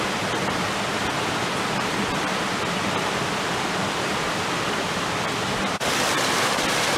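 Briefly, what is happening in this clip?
Steady rush of water from a small rocky creek.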